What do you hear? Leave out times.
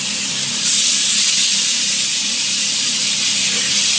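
Beef steaks sizzling as they sear in oil in a cast-iron skillet.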